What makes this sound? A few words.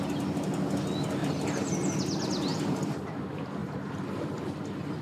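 boat engine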